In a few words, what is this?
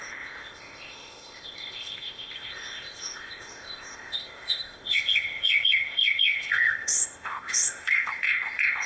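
nightingale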